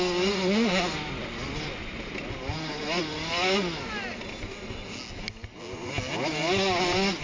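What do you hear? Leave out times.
KTM 65cc two-stroke motocross bike engine heard from on board, its pitch climbing and falling again and again as the throttle opens and closes through the gears.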